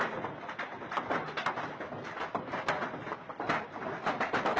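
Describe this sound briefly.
Hailstones about the size of ping-pong balls pelting down: a dense, irregular clatter of sharp cracks and thuds over a steady hiss of falling hail.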